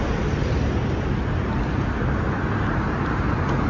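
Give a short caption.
Road traffic.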